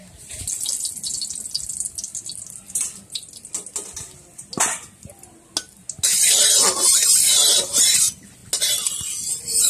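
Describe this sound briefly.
Hot oil sizzling in an aluminium kadai.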